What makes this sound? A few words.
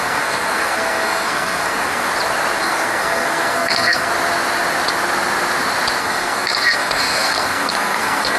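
camera shutter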